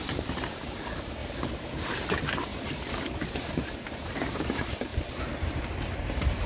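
Scattered faint clicks and taps from handling work, over a low steady rumble.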